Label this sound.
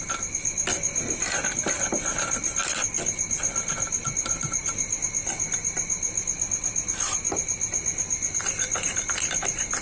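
slate pencil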